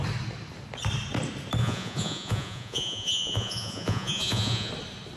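Basketball being dribbled on a gym court, a run of irregular bounces about every half second, with short, high-pitched sneaker squeaks as players cut and shuffle.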